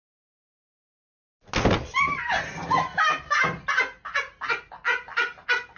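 Silence for about two seconds, then a person laughing in a long run of quick, even "ha" pulses, about three a second.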